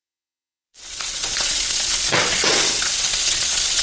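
Halibut fillets searing in hot oil in a sauté pan: a steady sizzle that fades in after about a second of silence, with a few light knocks in its first half.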